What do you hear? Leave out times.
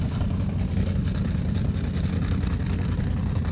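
ATV engine held at high throttle, running steadily while the stuck machine's tires spin in a mud hole, throwing up spray.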